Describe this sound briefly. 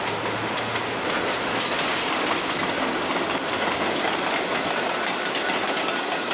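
New York City Subway R62A train running through an elevated station.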